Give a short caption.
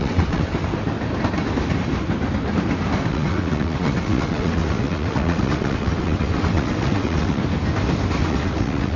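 A Pan Am Railways freight train's boxcars and lumber cars rolling past at steady speed: a continuous low rumble with the clatter of steel wheels over the rail joints.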